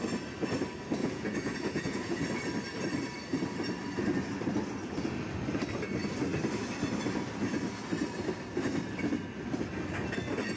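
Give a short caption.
Freight train's tank cars rolling past, their steel wheels clattering steadily over the rail joints, with a thin high wheel squeal coming and going.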